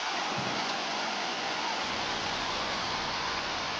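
Steady rush of a mountain stream cascading over rocks.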